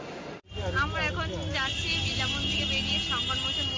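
Riding in a rickshaw through street traffic: a steady low rumble of the vehicle on the road, with voices around it. From about two seconds in a steady high-pitched tone runs on alongside. A brief cut to silence comes about half a second in, just before the rumble begins.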